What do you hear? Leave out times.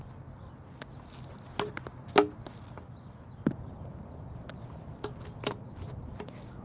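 Shot putter's shoes scuffing and tapping on a concrete throwing circle during a half-turn practice throw.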